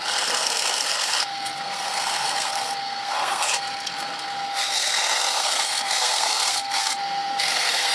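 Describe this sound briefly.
A flat turning chisel cutting a spinning wooden blank on a wood lathe: a steady, loud scraping hiss. It breaks off briefly several times as the tool leaves the wood, and in those gaps a steady whine of the running lathe shows through.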